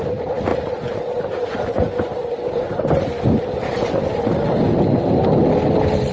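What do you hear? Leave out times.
Onewheel electric board riding over rough trail: its hub motor whines on one steady note, with wind on the microphone and sharp knocks as the board hits rocks and roots.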